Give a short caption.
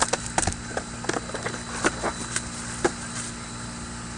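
Steady room hum with scattered short crackles and clicks from a foil trading-card pack being handled in the hands.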